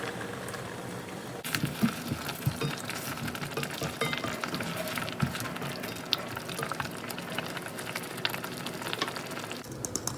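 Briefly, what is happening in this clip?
Fresh cream poured into a hot pan of sliced potatoes and bacon.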